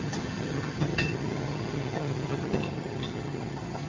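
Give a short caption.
Scattered metal clinks and taps from hand tools and wheel parts as a motor scooter's rear tyre is worked on by hand.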